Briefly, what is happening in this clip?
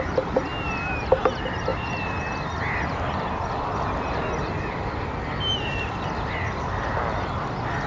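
Wetland ambience of many birds calling, faint chirps and short whistled glides over steady low background noise.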